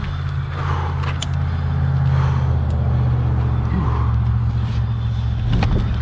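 A motor vehicle engine running steadily, a low even hum, with a couple of sharp clicks.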